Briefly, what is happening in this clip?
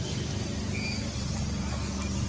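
Steady low rumble of engine or traffic noise, with faint high chirps over it.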